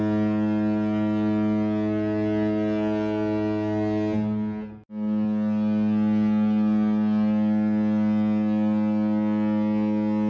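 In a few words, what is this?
ship horn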